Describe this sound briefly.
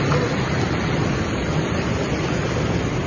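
Steady rush of turbulent, churning water.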